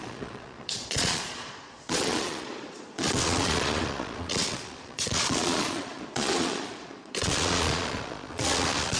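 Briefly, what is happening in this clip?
Daytime fireworks display: aerial shells bursting overhead in rapid, irregular succession, each sharp bang trailing off in a rolling echo. The bangs come in clusters with a few short lulls between them, and the shells leave puffs of coloured smoke.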